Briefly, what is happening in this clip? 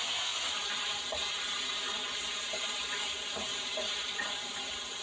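Soy-marinated pork tipped into a hot oiled pan of frying garlic.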